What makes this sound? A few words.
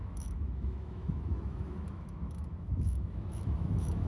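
ratchet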